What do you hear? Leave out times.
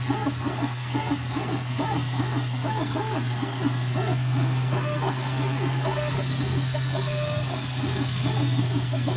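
3D printer printing: its stepper motors whine.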